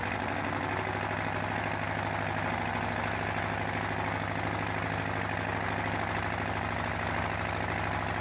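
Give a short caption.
Continental O-200 four-cylinder aircraft engine running at low rpm just after starting, propeller turning.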